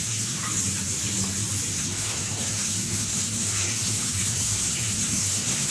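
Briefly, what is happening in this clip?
Flour-coated chicken fillet deep-frying in hot oil in a kadai: a steady sizzle, with a steady low hum beneath it.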